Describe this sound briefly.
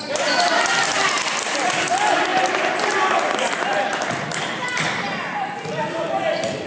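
Basketball game on a hardwood gym floor: the ball bouncing and short high squeaks typical of sneakers.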